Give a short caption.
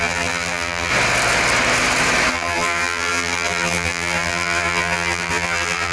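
Electric kindling-making machine running.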